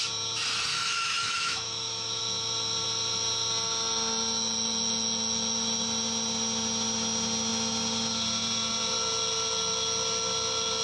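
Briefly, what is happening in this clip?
Skyfire SVM1 CNC mill spindle spinning up.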